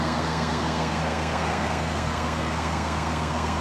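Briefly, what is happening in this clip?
Morane-Saulnier Rallye 880B light aircraft heard from inside the cabin in flight: its Continental O-200 four-cylinder engine and propeller droning steadily at an even power, with a broad rush of air over the cabin.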